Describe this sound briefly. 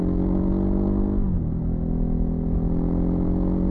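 Ducati Hypermotard 939's L-twin engine heard from on board, pulling up through the revs and backing off again several times.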